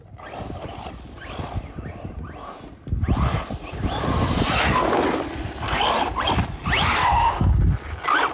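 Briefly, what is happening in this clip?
Losi Tenacity DB Pro RC buggy driving in bursts: its brushless motor whines up and down in pitch with the throttle.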